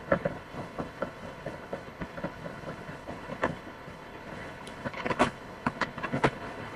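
Scattered small clicks and taps of a hobby servo and its metal bracket and plastic parts being handled and fitted together on a workbench, with three sharper clicks about three, five and six seconds in.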